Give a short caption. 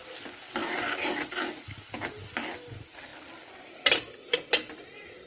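Onions and ground spices frying in hot oil in an aluminium wok, sizzling, while a steel spatula stirs and scrapes against the pan with repeated clinks and knocks.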